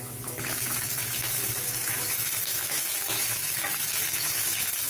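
Hot oil sizzling and crackling as chopped green chillies and ginger go into a pan of tempering with chana dal and mustard seeds. The sizzle jumps up about half a second in and builds steadily.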